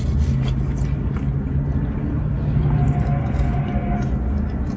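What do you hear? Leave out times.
Low steady rumble of a car and traffic.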